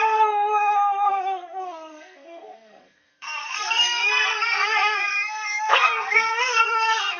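Siberian husky howling: two long drawn-out howls, the first sliding slowly down in pitch, then a brief break about three seconds in, and the second wavering up and down.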